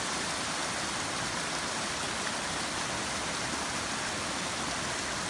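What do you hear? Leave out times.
Floodwater in a swollen creek rushing and churning over rock slabs as whitewater: a loud, steady rushing that shifts slightly in level a few times.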